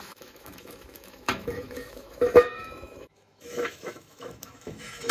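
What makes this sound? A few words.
frying eggs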